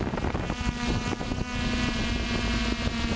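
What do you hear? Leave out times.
Drone's electric motors and propellers whining steadily, picked up by the onboard camera under heavy wind noise on the microphone.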